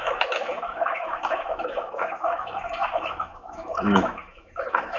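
Close-up chewing of a crunchy fried taco: irregular crunching and wet mouth noises, with a brief hummed 'mm' about four seconds in.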